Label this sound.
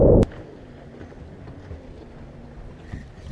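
wind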